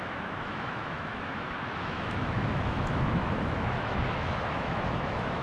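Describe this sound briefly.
Steady rushing of a mountain stream or waterfall.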